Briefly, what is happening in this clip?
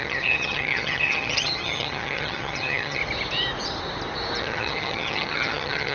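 Birds singing and calling in short, irregular chirping phrases, over a steady hiss of outdoor background noise.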